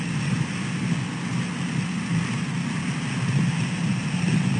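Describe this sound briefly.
Wind buffeting the outdoor nest camera's microphone.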